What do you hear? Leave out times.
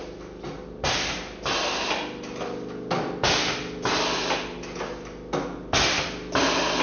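Joraco INDEX-AIRE Model 2000 air-driven six-station rotary indexing press cycling.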